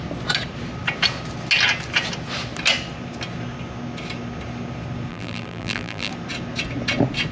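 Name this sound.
axle nut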